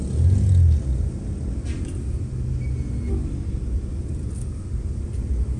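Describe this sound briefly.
Steady low engine and road rumble heard from inside a car's cabin in slow city traffic.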